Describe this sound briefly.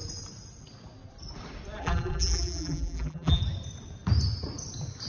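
Basketball bouncing on a hardwood gym floor during play, repeated knocks ringing in a large hall, with players' voices calling out now and then.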